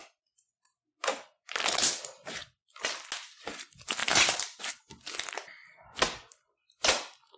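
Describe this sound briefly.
Thick pink clay-mixed slime squished, pressed and folded by hands: an irregular run of short sharp pops and squelches, with a few longer, denser stretches and brief quiet gaps between.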